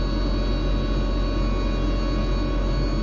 Soundscapes > Urban
A recording of the outside of a factory on a road.
recording, ambience